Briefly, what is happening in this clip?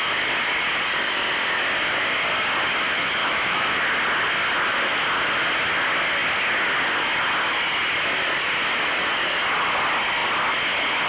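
Trail motorcycle running along a dirt track, its engine and the wind on the onboard microphone blending into a loud, steady rushing noise.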